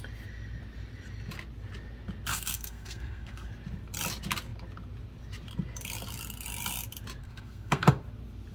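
Plastic tape runner and cardstock being handled while taping a paper layer: scattered scrapes and rustles, with a sharp knock near the end.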